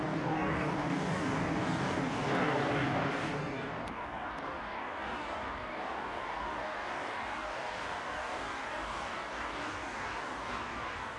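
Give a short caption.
Jet airliner passing close.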